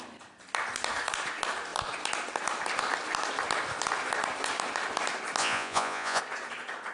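Audience applauding. It starts suddenly about a second in and dies away near the end.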